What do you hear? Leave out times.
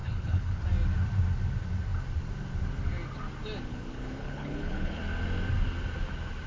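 BMW E39 M5's 4.9-litre V8 heard from inside the cabin while the car is driven hard, its pitch rising and falling repeatedly as it accelerates and lifts between corners.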